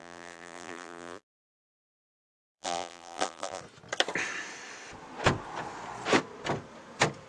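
Car door being worked from outside, starting about two and a half seconds in: a series of sharp clunks and clicks from the handle and latch as the rear door is opened. The door is stiff in the cold and opens only partway.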